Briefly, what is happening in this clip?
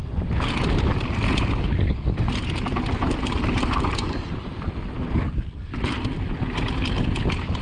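Wind rushing over the camera microphone, with the mountain bike's tyres rumbling over a dirt singletrack on a fast downhill run. The noise is loud and continuous, dropping briefly a few times.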